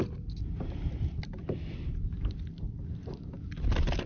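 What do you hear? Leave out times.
Close handling noise of a freshly caught porgy being unhooked and held against a chest-mounted camera.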